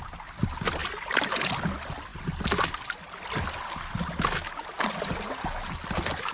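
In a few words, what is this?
water splashing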